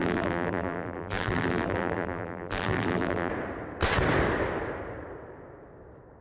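AR-15 rifle firing 5.56 rounds: four single shots about one and a half seconds apart, each followed by a long rolling echo that dies away, the last one fading over about three seconds.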